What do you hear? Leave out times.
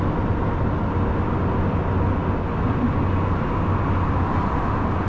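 Steady driving noise of a lorry on the motorway: a constant low engine drone with tyre and road noise, unchanging throughout.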